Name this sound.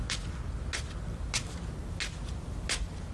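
footsteps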